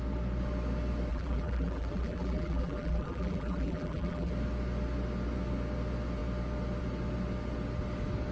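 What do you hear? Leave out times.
Thunder Laser CO2 laser engraver running an engrave job on wood: a steady mechanical hum from its exhaust fan and air assist, with a faint steady whine as the laser head moves.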